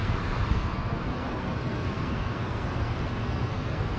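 Steady rushing noise of turbulent water released by the dam's running turbine, with a low steady hum underneath.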